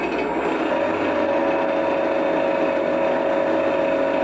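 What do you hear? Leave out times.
Yak-12 R model plane's onboard sound module playing a simulated aircraft piston engine running steadily, mixed with the electric motor spinning the propeller.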